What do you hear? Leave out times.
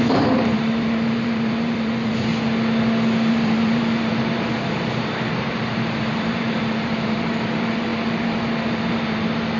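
Steady hum and fan noise of a Noritsu QSS-3411 photo minilab.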